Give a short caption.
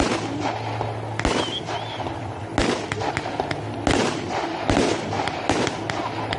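Aerial firework shells bursting.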